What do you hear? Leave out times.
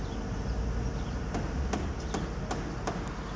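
Outdoor construction-site and street noise: a steady low rumble and hum of engines, with scattered sharp knocks and clicks like hammering.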